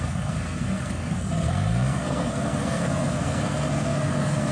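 Kubota DC70 combine harvester's diesel engine running under load, revving up about one and a half seconds in and then holding at the higher speed as the machine climbs a slippery mud bank.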